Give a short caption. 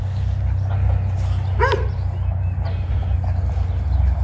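A dog barking.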